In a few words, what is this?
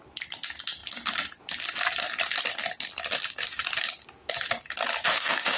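plastic wrapper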